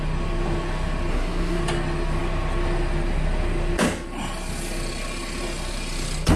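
Steady mechanical hum of a running motor, with a knock about three and a half seconds in and a loud thump near the end, where the hum stops.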